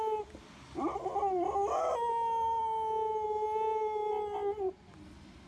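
Siberian husky howling: one howl trails off about half a second in, then a new howl rises and is held long and fairly level until it stops about five seconds in.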